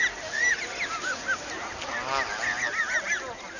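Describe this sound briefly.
Canada goose goslings peeping.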